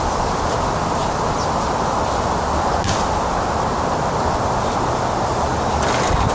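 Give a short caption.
Basketball bouncing on a backyard court: sharp single slaps.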